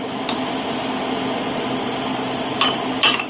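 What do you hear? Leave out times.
A metal kitchen utensil clinking against metal cookware.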